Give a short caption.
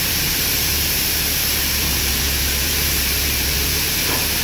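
Tata Hitachi hydraulic excavator and heavy plant machinery running steadily, a continuous loud hiss over a low hum with no change in level.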